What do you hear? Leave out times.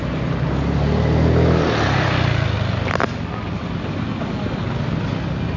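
Steady rumbling noise of a vehicle in motion.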